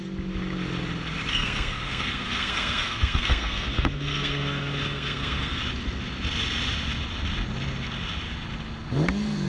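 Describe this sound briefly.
A car engine revved hard.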